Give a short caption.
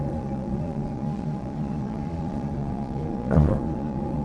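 Cabin noise inside a Comeng electric suburban train pulling away and picking up speed: a steady running rumble and hum, with a motor whine that rises in pitch.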